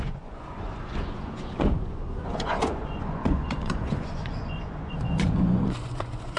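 Car door latch clicking open, then a series of clicks and clunks from a gas-station fuel nozzle being handled in the car's filler neck while refuelling.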